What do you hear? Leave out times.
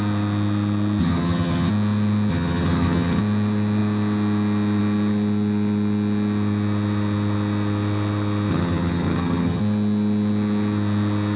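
HobbyZone Super Cub RC airplane's electric motor and propeller running at a steady pitch in cruising flight, heard close up from a camera mounted under the plane.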